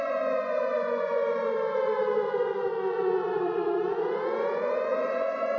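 Air-raid style siren wailing: a held tone that slides slowly down in pitch, then swings back up about three and a half seconds in, over a lower steady drone.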